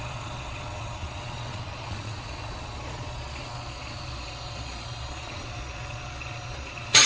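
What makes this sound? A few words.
RC car motor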